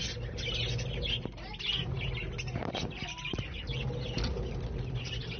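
A flock of budgerigars chirping and chattering while feeding on millet, with wings fluttering as birds come and go and a few sharp clicks.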